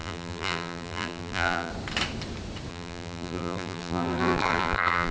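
Click-type torque wrench handle being turned, giving a few scattered light clicks, then a louder sharp knock near the end.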